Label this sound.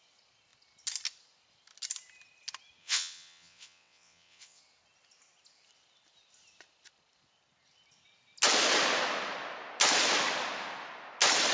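gunshots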